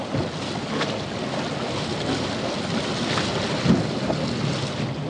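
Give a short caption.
Water splashing and churning as a hooked yellowfin tuna thrashes at the surface beside a boat's hull, over a steady rush of water and wind on the microphone.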